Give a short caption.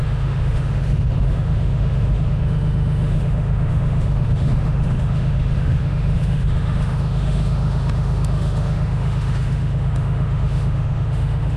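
A heavy vehicle's engine running steadily, a low, even hum with no breaks.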